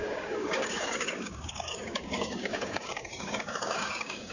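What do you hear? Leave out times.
Excavator engine running steadily while its hydraulic splitting attachment is driven into logs, with scattered wooden cracks and scrapes.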